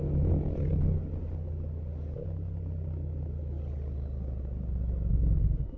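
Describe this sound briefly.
Yamaha MT-07's parallel-twin engine running on the move, its note rising and falling with the throttle and dropping out briefly a few times, heard close with no wind noise.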